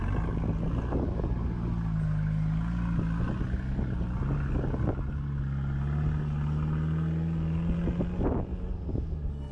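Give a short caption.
Engine of a lifted 4x4 Toyota van pulling under load as it crawls over rock, its note rising and falling with the throttle. Knocks and clatters from the tyres and suspension on the rock come through it.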